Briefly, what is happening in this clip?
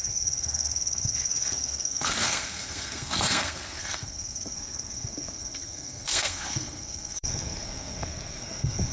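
Insects shrilling steadily on one high note.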